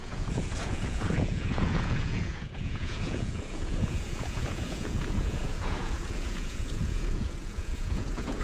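Wind buffeting the action camera's microphone as a mountain bike descends a dirt trail at speed, over a steady low rumble of tyres on the ground and frequent short knocks and rattles of the bike over bumps.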